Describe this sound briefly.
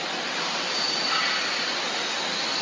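Steady loud rushing noise of a breathing (plate-type) veneer dryer line at work.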